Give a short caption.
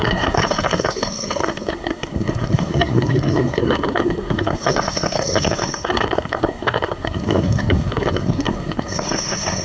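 Scuba diver's breathing recorded underwater.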